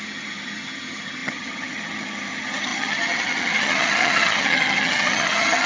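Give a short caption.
Electric drill boring and countersinking a hole in a cast lead sinker.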